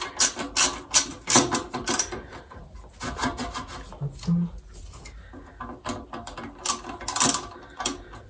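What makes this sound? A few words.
ratchet wrench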